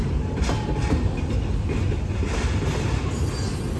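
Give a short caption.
Double-stack freight cars rolling past: a steady low rumble of steel wheels on rail.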